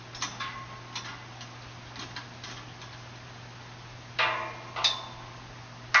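Irregular metallic taps and clanks, about eight light ones in the first three seconds and then a few louder, ringing clangs in the last two seconds, as of metal framing parts being struck or knocked together.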